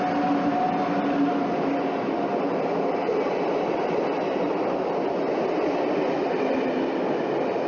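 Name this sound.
train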